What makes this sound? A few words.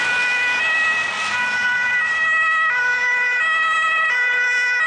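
siren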